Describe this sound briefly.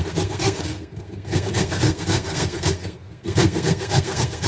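Carrot being grated on the coarse side of a metal box grater.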